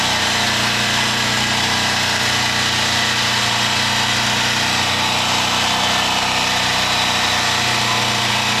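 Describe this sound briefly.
Arctic Cat Prowler 550 UTV's single-cylinder engine running steadily while the vehicle pushes snow with its front plow, heard from inside the canvas cab.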